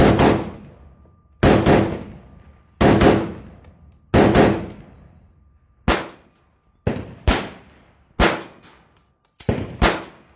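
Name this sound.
rifle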